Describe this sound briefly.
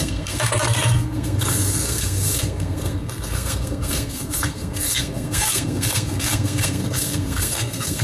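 Small irregular clicks and taps of repair tools and phone parts being handled on a workbench, over a steady low hum.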